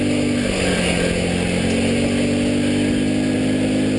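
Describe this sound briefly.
Hytrack HY-920 buggy's 450 cc engine running under way on a dirt track, heard from on board.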